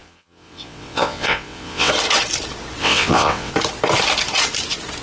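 Bead-making supplies, a plastic spool of fishing line and a bag of beads, being handled and set down on a hard tabletop: a series of sharp clicks and light knocks with plastic rustling between them, starting about half a second in.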